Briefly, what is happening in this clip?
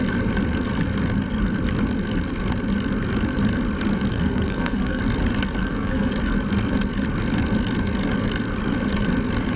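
Steady rush of wind over the microphone of a handlebar-mounted camera on a moving road bike, mixed with the hum of the tyres on asphalt.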